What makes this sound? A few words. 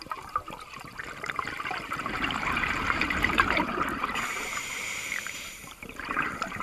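scuba bubbles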